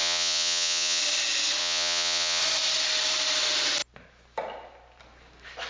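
2x48 belt grinder with a 2 hp three-phase motor running with a steady tone while steel stock is ground on the belt, a hiss of grinding that swells and eases. The sound cuts off abruptly about three and a half seconds in, followed by a couple of light knocks.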